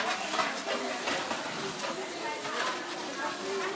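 Voices of children and adults talking in the background as a line of children shuffles forward.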